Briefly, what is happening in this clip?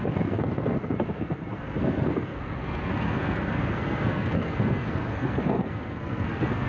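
Steady road and wind noise inside a car cruising along a motorway.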